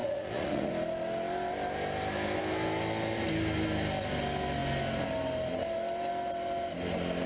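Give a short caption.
TVR Tuscan V8's Ford V8 engine heard from inside the cockpit under race load. The revs climb and fall through the gears, with short breaks in the note at the gear changes several times.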